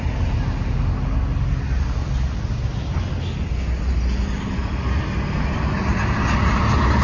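Road traffic dominated by a heavy diesel truck, a MAZ garbage truck, approaching and getting steadily louder over the last few seconds.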